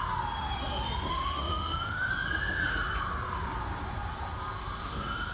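A siren wailing, its pitch rising and falling slowly, one full cycle about every three and a half seconds, over a steady low rumble.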